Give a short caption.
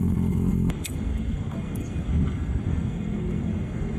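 Sport motorcycle engine idling through its exhaust after a throttle blip.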